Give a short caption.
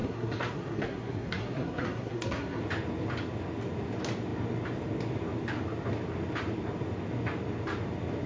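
Hotpoint Ultima S-Line washer dryer tumble-drying on its cotton programme: a steady hum from the turning drum, with irregular light clicks and taps as the load tumbles inside.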